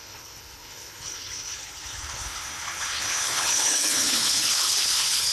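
Electric ducted fan of a radio-controlled HSD F-16 Thunderbird jet (105 mm fan, 12S battery) making a fast low pass. Its high whine grows louder, peaks about three and a half seconds in as it goes overhead, then drops in pitch as it moves away.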